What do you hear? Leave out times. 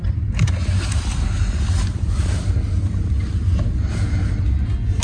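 Cordless drill whirring briefly as it drives a screw into the base of a wall-mounted reading light, over a steady low rumble.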